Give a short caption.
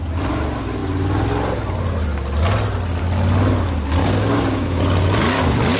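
Formula Offroad buggy's engine revved hard under load while clawing up a steep dirt hill.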